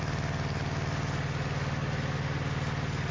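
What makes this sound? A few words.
tractor engine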